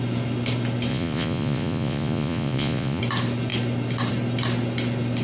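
Metal fork clicking and scraping against a white ceramic bowl while mashing avocado and boiled egg into a spread. About ten light, irregular clicks come closer together in the second half, over a steady low hum.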